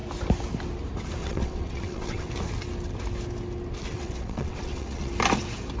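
Fabric rustling and a few sharp clicks and taps as a cloth seat protector is unfolded and spread over a leather car seat, over a steady low background rumble.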